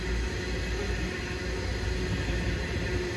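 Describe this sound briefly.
Loaded coal hopper wagons of a long freight train rolling past: steel wheels running on the rails in a steady rumble.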